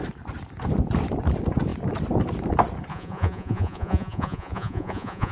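Footsteps on a wooden plank bridge deck: a person walking at a steady pace, each step a knock on the boards.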